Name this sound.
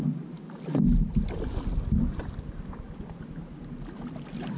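kayak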